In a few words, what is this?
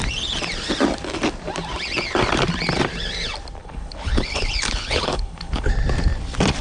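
fishing reel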